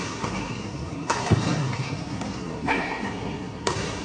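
Badminton rally in a large echoing hall: sharp racket-on-shuttlecock hits about every second or so, three of them, with short shoe squeaks on the court mat and a heavier footfall thud about one and a half seconds in.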